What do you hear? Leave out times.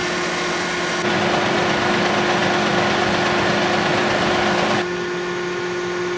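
Bridge inspection truck running with a steady mechanical hum from its engine and hydraulic boom drive while the boom is in motion; the level steps up and down a few times.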